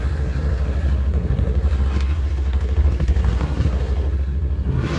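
BRP Outlander 1000's V-twin engine idling steadily, with an even low pulse, while the quad sits stuck in the bog. Near the end a short rush of noise rises over it.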